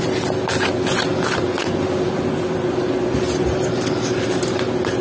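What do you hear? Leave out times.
A deck of oracle cards being shuffled by hand.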